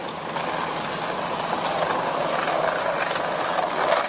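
Skateboard wheels rolling over pavement, a steady rolling hiss.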